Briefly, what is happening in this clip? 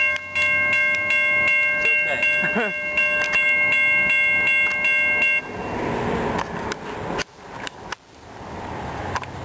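Amtrak diesel locomotive's multi-note horn sounding.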